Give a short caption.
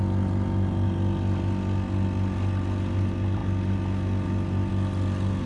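Small boat engine running at a steady speed, pushing the boat along under way.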